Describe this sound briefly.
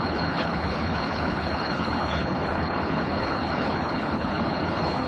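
Freight train passing below: diesel locomotives running and boxcars rolling over the rails, a steady low rumble.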